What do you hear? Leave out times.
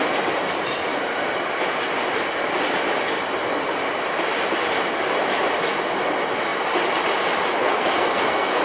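A long rake of loaded stone hopper wagons behind a Class 59 diesel rolls steadily past. The wheels click over the rail joints.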